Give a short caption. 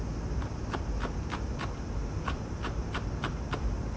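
Knife chopping green onions on a cutting board.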